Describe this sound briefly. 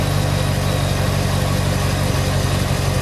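Chevrolet Corvette C6 Grand Sport's LS3 V8 idling steadily on its newly fitted alternator, with the belt chirp gone. There is a light noise that the owner puts down to the power steering pulley.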